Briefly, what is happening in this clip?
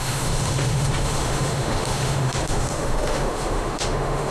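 Tandoor fire crackling under eggplants and peppers charring on a grill rack, a steady rush with scattered sharp pops.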